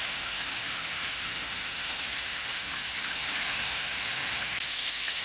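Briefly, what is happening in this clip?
Chicken deep-frying in hot oil: a loud, steady sizzle with fine crackling.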